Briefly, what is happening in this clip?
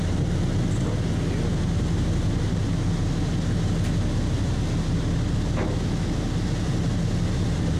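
A boat's engine running steadily: a low, even drone with a noisy hiss over it.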